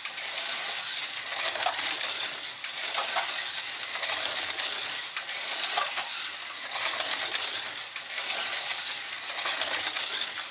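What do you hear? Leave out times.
A slot car running laps around the track.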